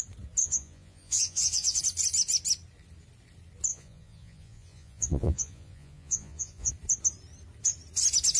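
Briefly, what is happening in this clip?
Male olive-backed sunbird singing.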